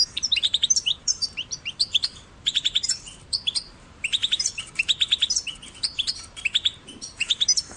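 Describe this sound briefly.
European goldfinch singing.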